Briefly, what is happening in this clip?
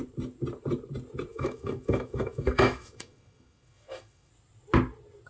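A hand screwdriver turning screws into the plastic base of an ultrasonic cleaner.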